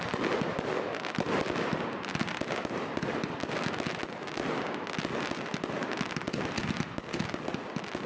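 Consumer (Class C) aerial fireworks bursting overhead: a dense, unbroken run of sharp pops and crackles, many a second.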